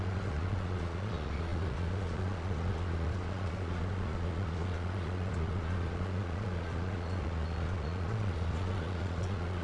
Cianjin District, Kaohsiung - In convenience stores
In convenience stores, Sony PCM D50
高雄市 (Kaohsiung City), 中華民國, 5 April 2012